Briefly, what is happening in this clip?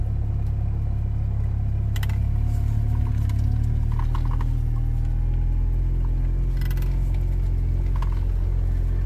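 Oka microcar's small engine running steadily, heard from inside the cabin as the car drives through deep fresh snow, with its note rising slowly under load.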